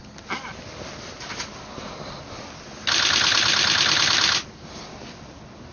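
Camera shutter firing in a rapid burst, about a dozen clicks a second for about a second and a half, starting a little over two and a half seconds in and stopping abruptly.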